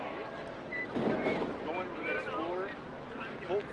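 Voices of people talking in a crowd, with a short low rumble about a second in.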